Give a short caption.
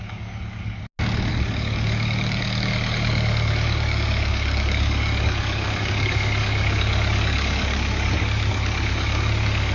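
Small river ferry's engine running steadily with a low drone, heard from aboard the boat.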